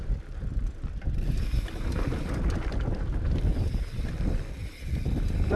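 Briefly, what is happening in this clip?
Wind buffeting a helmet-mounted camera's microphone, with the rumble of mountain-bike tyres on a dirt trail during a fast descent.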